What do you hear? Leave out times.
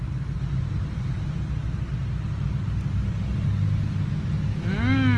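Steady low rumble outdoors.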